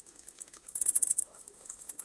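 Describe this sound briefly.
Night insects trilling.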